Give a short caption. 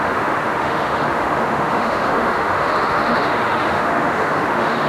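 Steady outdoor ambience: a continuous distant hum of town and traffic.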